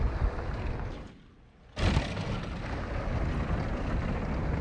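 Wind rushing over a camera microphone and tyres rolling on a dirt trail as a mountain bike descends fast. The noise drops away for about half a second just after a second in, then comes back suddenly.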